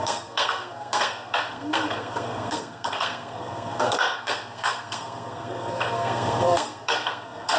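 Plastic mallets and puck clacking sharply on an air hockey table during a fast rally, with irregular knocks several times a second and puck rebounds off the rails. A steady low hum from the table's air blower runs underneath.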